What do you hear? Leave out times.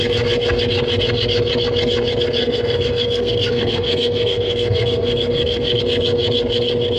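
Hand sanding of a copper coin ring's cut edge on a nail-file sanding block: a quick, even back-and-forth scratching, smoothing the edge.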